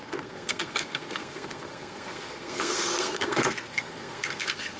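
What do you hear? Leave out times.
Light, irregular plastic clicks and rattles from HO scale freight cars being set by hand onto plastic E-Z Track and rolled back and forth over the rerailer until their wheels drop onto the rails, with short rattling bursts a few times.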